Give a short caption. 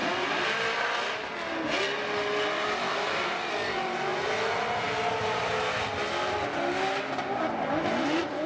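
Two drift cars tandem drifting. Their engines run at high revs, the pitch swinging up and down with the throttle, over the screech of sliding tyres.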